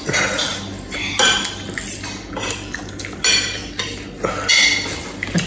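Metal spoon and fork clinking and scraping on ceramic plates and bowls while eating, several separate short clinks.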